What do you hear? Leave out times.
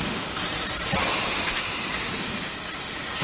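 Rotary pouch packing machine running with a steady mechanical hiss.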